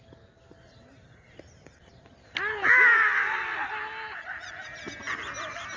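Cricket players' loud shouts breaking out about two and a half seconds in, several voices overlapping and then tailing off: the fielding side celebrating as the batsman is bowled, stumps knocked over.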